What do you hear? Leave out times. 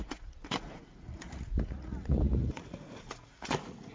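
Skateboard rolling on rough concrete, its wheels rumbling in repeated runs, with sharp clacks of the tail popping and the board landing during flatground tricks such as a kickflip and a full cab.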